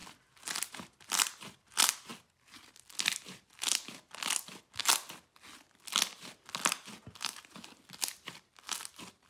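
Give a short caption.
Thick slime being squeezed and kneaded by hand in a glass dish.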